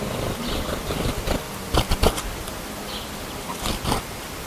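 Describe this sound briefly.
Steady background hiss with a few scattered sharp clicks.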